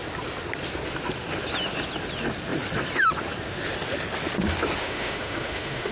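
African wild dogs feeding on an impala carcass, with scattered clicks and tearing sounds. Around the middle come a few short, high, squeaky calls that fall in pitch, and a low knock follows a little later.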